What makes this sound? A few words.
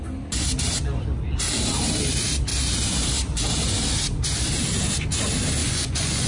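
spray gun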